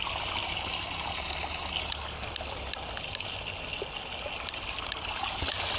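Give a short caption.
Spring water pouring steadily from the mouth of a white plastic pipe and splashing onto rocks and gravel below.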